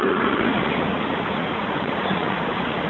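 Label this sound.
sheep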